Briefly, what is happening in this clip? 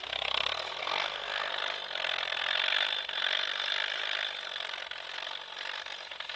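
A 1980 UAZ off-roader's engine revving under load in deep snow.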